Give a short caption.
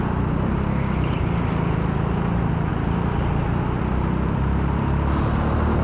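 A go-kart's small petrol engine running hard, heard from on board the kart. Its pitch rises and falls as it accelerates and lifts through the corners.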